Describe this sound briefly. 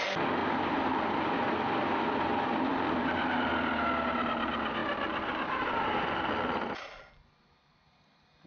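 Losi Tenacity truggy's electric motor and drivetrain whining at high throttle with the truck held off the ground, the wheels spinning fast enough to balloon the tyres.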